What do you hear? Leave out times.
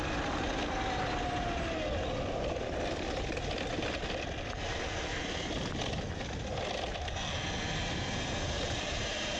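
Talaria Sting R electric dirt bike being ridden: a steady rush of wind and road noise, with the electric motor's whine rising and falling in pitch as the bike speeds up and slows.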